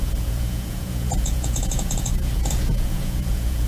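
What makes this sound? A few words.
computer mouse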